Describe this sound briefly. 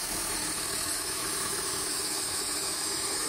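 Home-made gas turbine built around a turbocharger running loudly, a steady rushing roar with a high whine that slowly rises and falls.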